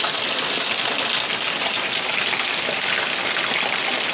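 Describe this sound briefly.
Heavy downpour, with runoff pouring off the roof edge in a stream onto the ground.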